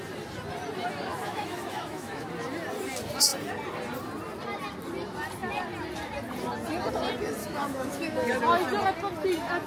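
Many passers-by talking at once: overlapping, indistinct conversation from a crowd of pedestrians. A single brief, sharp click cuts through about three and a half seconds in.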